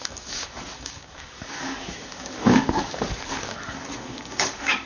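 Cardboard shipping box and foam packing inserts of a tower speaker being handled and pulled apart: irregular scraping and rustling, with a couple of louder knocks about three seconds in and again near the end.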